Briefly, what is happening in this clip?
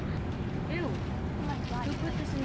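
Steady low rumble of an airliner cabin, the engine and air noise heard from a passenger seat, starting abruptly a moment in, with faint voices of passengers talking over it.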